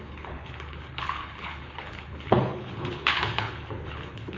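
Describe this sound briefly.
Hands working with a roll of packing tape and a white foam frame on a table: scattered taps and thumps.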